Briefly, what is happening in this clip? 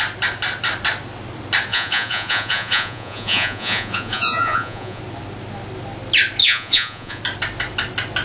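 Cockatiel chattering.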